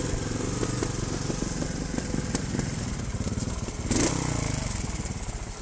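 Trials motorcycle engine running at low speed on a rough track, with a brief, louder rev about three and a half seconds in.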